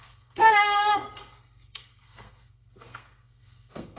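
A woman's voice giving one short, high, held vocal note for about half a second, about half a second in, with no words. Otherwise there are only a few faint clicks over a low steady hum.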